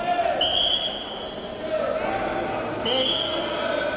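Indistinct voices echoing in a large sports hall, with scattered thuds. Two long, steady, high tones sound about two and a half seconds apart.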